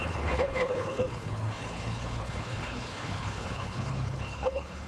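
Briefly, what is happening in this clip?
Street traffic.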